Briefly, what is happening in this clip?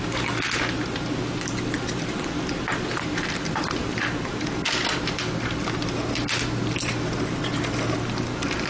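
Long-haired kitten chewing and smacking as it eats food off chopsticks: scattered short clicks and crackles, a few louder ones, over a steady low hum.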